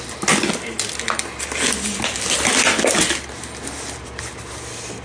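Plastic packaging crinkling and rustling as vacuum-sealed steaks and their plastic liners are handled in a box, with a few sharp clicks; the loudest comes near three seconds and the handling stops a little past halfway.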